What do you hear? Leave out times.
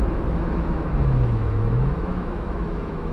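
Honda Civic EG6's B16A2 1.6-litre VTEC four-cylinder engine heard from inside the stripped-out cabin, running hard on track.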